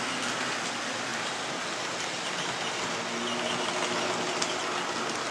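Model trains running on a layout: the steady running noise of small electric motors and metal wheels on the track.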